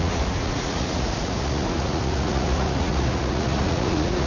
On the coast, Sound of the waves, Very hot weather
Zoom H6+ Rode NT4
Toucheng Township, Yilan County, Taiwan